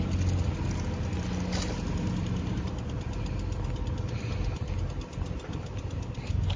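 A steady low engine drone with a fast, faint ticking over it.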